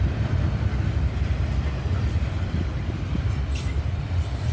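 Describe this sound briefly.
Double-stack intermodal container cars rolling past: a steady low rumble of steel wheels on the rails.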